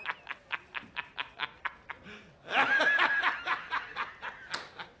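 A man laughing hard and mockingly in rapid 'ha-ha' pulses, about four or five a second, with a louder drawn-out burst of laughter about three seconds in, then fading pulses: a meme film clip of a newspaper boss cackling.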